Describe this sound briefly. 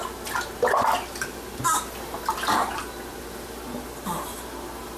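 Water splashing and sloshing in a kitchen sink as a newborn baby is washed by hand, in short irregular splashes.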